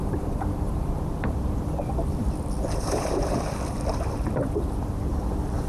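Small waves lapping and slapping against a boat's hull, with a few sharper slaps, over a steady low wind rumble on the microphone.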